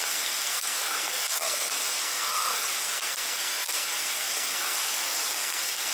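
Steady hiss of light rain falling on water and foliage, broken by two sharp clicks, one about a second in and one near four seconds.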